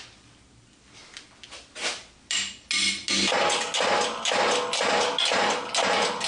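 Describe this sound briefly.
Hammer blows on a steel shaft carrying a bronze gear from an old gearbox.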